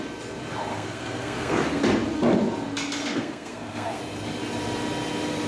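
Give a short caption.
Polar 92 EM-Monitor paper guillotine running with a steady hum.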